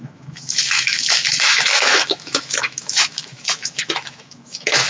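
Card pack wrapper crinkling and rustling as hands dig into an opened box of hockey card packs: a dense burst, then lighter crackles, and a short burst again near the end.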